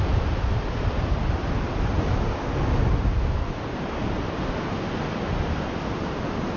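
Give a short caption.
Ocean surf washing onto a beach, a steady rushing hiss.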